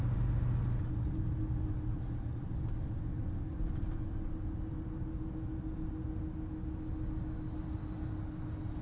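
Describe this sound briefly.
Volvo FM 340 truck's diesel engine running steadily while driving, heard inside the cab with low road rumble.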